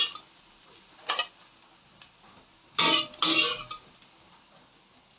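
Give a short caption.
Utensil clinking and scraping on a metal frying pan and a plate as omelette pieces are lifted out and served.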